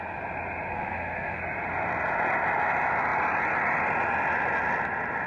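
Hiss of HF band noise from a ham radio receiver's speaker: a steady rush that stops short above the voice range and swells a little louder midway. The noise is at its loudest with the vertical antenna's coil clip on the turn found to give peak noise, the sign that the antenna is tuned to resonance.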